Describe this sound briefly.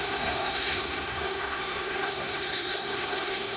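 Electric scooter's front hub motor whining at full power as its tire spins against concrete in a burnout, over a steady hiss of rubber scrubbing.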